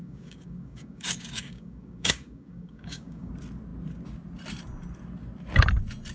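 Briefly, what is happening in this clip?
Thin sheet-metal rose petals clinking and scraping against each other and a metal rod as they are handled and bent by hand. There are sharp clicks scattered throughout.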